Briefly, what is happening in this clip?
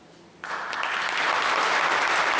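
The last chord of the choir dies away in the church's echo.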